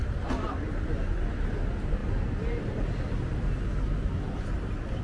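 Street ambience: a steady low rumble of road traffic, with passers-by talking faintly.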